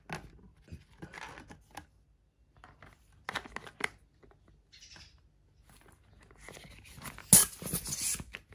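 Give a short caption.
Latex twisting balloons rubbing and squeaking as they are handled and twisted, in irregular bursts with short pauses between them.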